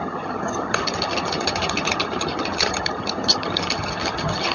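A credit card kit box being opened and its contents handled: faint crinkling and small clicks, with one sharper click about two and a half seconds in.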